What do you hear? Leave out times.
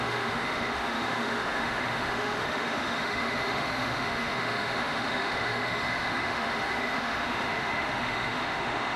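Milling machine running a carbide face mill across cast iron, taking a light skim cut of about four thousandths: a steady machine sound with the continuous noise of the cut.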